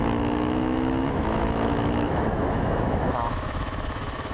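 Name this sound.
motorcycle engine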